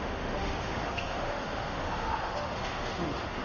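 Ambience of an outdoor five-a-side football match: distant calls from players and onlookers and a few faint ball kicks over a steady low background rumble.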